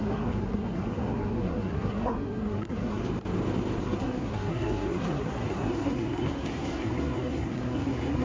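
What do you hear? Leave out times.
Hanta MS-40BIT truck-mounted anti-freeze spreader running on its Hino truck, with the conveyor drum and its drive chains turning: a steady, even mechanical drone of diesel engine and spreader drive.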